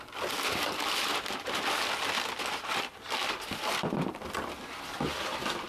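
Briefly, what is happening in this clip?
Tissue paper crinkling and rustling as it is handled and pulled from a boot box, in uneven rustles with a few sharper crackles.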